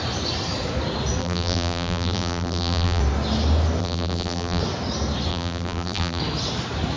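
A small bird chirping over and over, about two short calls a second, over a low street rumble that swells briefly about two and a half seconds in.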